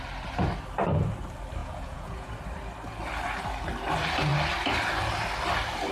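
Two knocks of a spatula or utensil on a non-stick kadai about half a second in, then a spatula scraping and stirring a thick potato-and-tomato masala as it fries in the pan, with repeated strokes growing louder toward the end.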